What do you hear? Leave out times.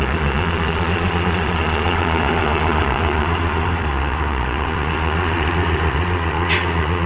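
ZCU-30 diesel-electric locomotive pulling a passenger train out of the station, its engine a steady loud drone.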